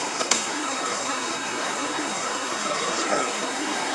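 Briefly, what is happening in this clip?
Okuma LB 200-6 CNC lathe running.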